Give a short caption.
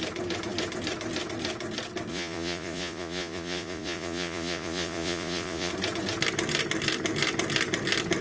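A freshly restored 1884 Singer sewing machine stitching fabric, turned by hand at its handwheel.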